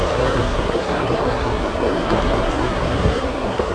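Wind buffeting the microphone of a body-worn action camera in a steady, fluttering rumble, with surf washing onto the beach behind it.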